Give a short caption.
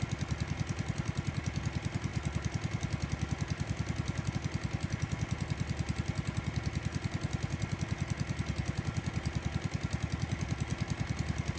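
Kubota rice combine harvester's diesel engine running steadily at close range, with a fast, even beat.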